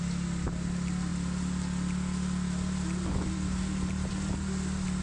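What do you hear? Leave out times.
Single-cylinder 100cc motorcycle engine running at a steady cruising speed, a constant-pitched hum.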